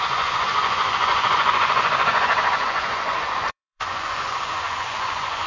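DCC sound decoder in a Bachmann OO-gauge Peppercorn A1 Pacific model steam locomotive playing a steady steam hiss while the train runs, with the model's wheels rolling on the track. The sound drops out for a moment about three and a half seconds in.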